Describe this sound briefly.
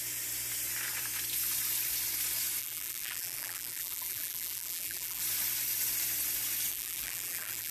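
Kitchen tap running water into a stainless steel bowl of dry dog kibble to soak it, a steady rush of water, with a faint steady hum underneath.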